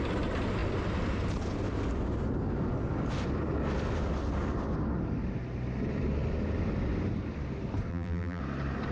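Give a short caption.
Farm tractor engine working under load, its pitch shifting up and down, with a steady rushing noise over it as it clears drifted snow.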